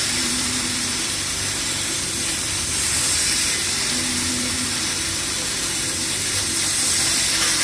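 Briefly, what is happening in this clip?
A 100 W laser cutter running a cutting job on 18 mm plywood: a steady blowing hiss.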